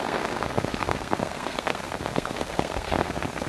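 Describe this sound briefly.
Steady rain pattering on a wet walkway and the surrounding trees, swelling and easing slightly.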